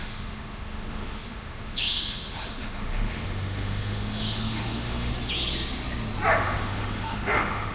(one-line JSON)
{"title": "Huanya, Yanshui Dist., Tainan City - at the intersection", "date": "2018-05-07 19:33:00", "description": "At the intersection, Bird call, Traffic sound, Dog barking\nBinaural recordings, Sony PCM D100+ Soundman OKM II", "latitude": "23.29", "longitude": "120.24", "altitude": "9", "timezone": "Asia/Taipei"}